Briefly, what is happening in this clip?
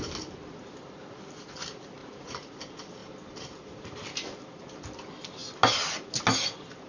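Kitchen knife cutting and scraping through a sea bream on a wooden cutting board.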